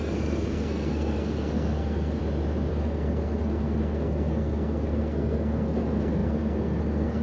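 Diesel locomotive engine running steadily with a deep, even hum as the locomotive creeps up to a coach for coupling.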